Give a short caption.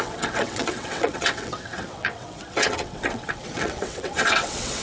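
Irregular small clicks and rattles of hands working plastic headlight parts, fitting an HID bulb into the headlight housing.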